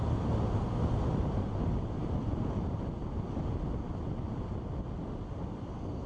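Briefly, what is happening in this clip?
Wind rushing over a helmet-mounted microphone while riding a 1981 Kawasaki KZ550, with the bike's air-cooled inline-four engine and road noise underneath.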